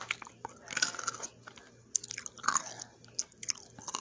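A person chewing a crunchy sour pickle close to the microphone: a string of irregular crunches and wet smacking mouth sounds.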